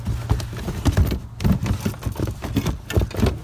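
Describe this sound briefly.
Plastic DVD cases, books and papers being shuffled and knocked about in a cardboard box.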